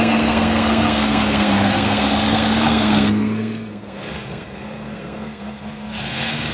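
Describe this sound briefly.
Engines of logging machines running, in several short clips.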